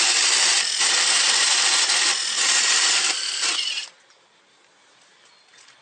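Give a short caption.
Makita cordless impact driver hammering as it drives a long M10 threaded rod into a wooden beam through a 1/4-inch hex stud adaptor.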